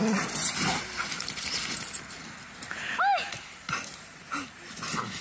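Dogs' paws and feet crunching and scuffing in snow as the dogs chase about, with one short high yelp from a dog, rising and falling in pitch, about three seconds in.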